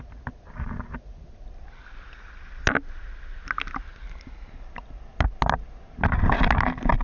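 Shallow mountain stream heard through a GoPro's waterproof housing held in the current: a low rumble of flowing water with gurgling. Several sharp knocks come between about 2.5 and 5.5 seconds in, the loudest about 2.5 seconds in, followed by a louder rush of water a little before the end.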